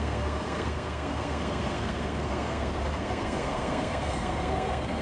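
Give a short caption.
JR Kyushu KiHa 71 'Yufuin no Mori' diesel railcar pulling out and running past along the platform, its diesel engines giving a deep, loud rumble.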